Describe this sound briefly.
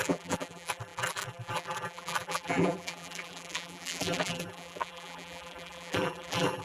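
Hammer blows on a steel chisel, cutting the old copper windings out of a generator's stator.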